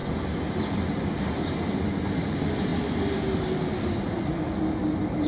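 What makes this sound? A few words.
tram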